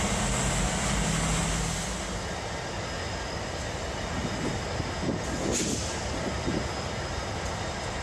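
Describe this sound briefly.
Norfolk Southern and BNSF diesel freight locomotives running with a steady rumble, with a few short hisses over it.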